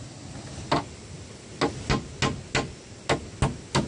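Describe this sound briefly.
Claw hammer nailing the wooden boards of a chicken house.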